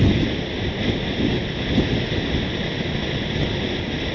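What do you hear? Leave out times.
Wind buffeting the microphone of an action camera riding on a moving vehicle at road speed, a low rumble that surges in gusts. Under it, a steady high whine.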